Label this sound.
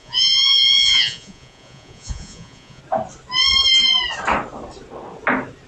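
cat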